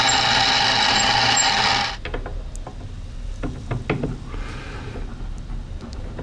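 Bench-top mini milling machine running with a dovetail cutter in the spindle, a steady motor whine that cuts off about two seconds in. Then a few light metallic clicks and knocks as a freshly cut tool holder is handled.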